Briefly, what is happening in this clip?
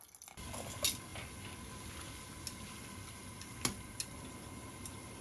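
Cooking sounds in quick succession. First, liquid pours into a blender jug. Next, water boils in a saucepan while metal tongs clink as greens are stirred.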